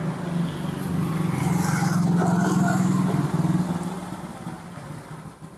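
A passing motor vehicle's engine hum, growing louder to a peak one and a half to two and a half seconds in and then fading away.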